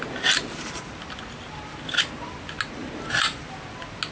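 A small blade scraping and picking carbon-brush dust out of the slots between the copper segments of a Bosch GSR 18V Li drill's armature commutator: about six short, faint scratches and clicks at irregular intervals, the sharpest about three and a half seconds in.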